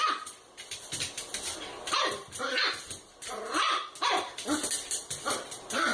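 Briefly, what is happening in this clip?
Small dog barking in play, about a dozen short barks in irregular runs.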